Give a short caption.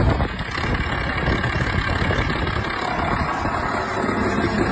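Used turbocharged diesel engine on a test stand running steadily.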